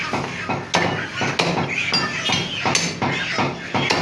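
Four sharp knocks of a butcher's knife blade striking a wooden chopping block as mutton is cut by hand, at uneven intervals about a second apart.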